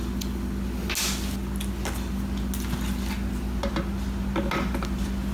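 A handful of faint clicks and light scrapes from a tripod quick-release plate being screwed onto a telephoto lens's tripod foot and from the lens being handled. The most distinct click comes about a second in, over a steady low hum.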